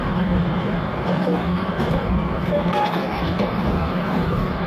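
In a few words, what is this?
room tone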